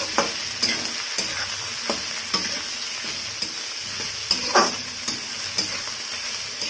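Chopped onions and garlic sizzling in hot mustard oil in a kadhai, stirred with a spatula that scrapes the pan about once a second, one stroke louder about four and a half seconds in.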